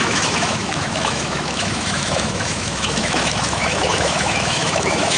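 River water running and splashing steadily, with a louder splash about five seconds in.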